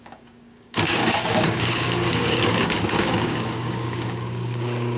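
Food processor motor switching on abruptly about a second in and running with a steady hum, its grating disc shredding a stick of cold butter pushed down the feed tube.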